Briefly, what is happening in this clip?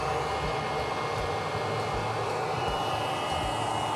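Webasto diesel water heater starting up slowly, its blower running with a steady rushing whir.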